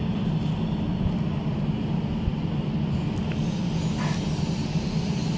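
Steady low hum of running equipment in a switchgear room, with a faint click about four seconds in as keys on the relay's front panel are pressed.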